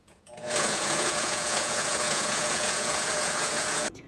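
A steady whirring noise, as of a small motor, comes in about half a second in and holds at an even level with a faint steady hum, then stops abruptly.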